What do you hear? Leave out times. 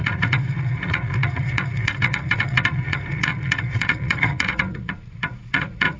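A Whitby 42's inboard diesel engine running steadily under wind buffeting on the microphone.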